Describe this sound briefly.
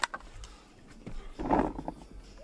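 Carp boilies being halved and crumbled into a bait mix: scattered small clicks and knocks.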